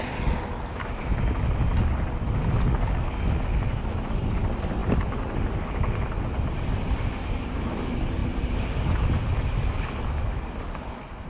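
Rumble and rattle of an e-mountain bike riding fast over a dirt trail, with wind buffeting the microphone and scattered knocks from bumps. It eases off a little near the end.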